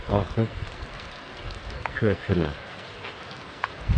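Steady rain falling, an even hiss with no break.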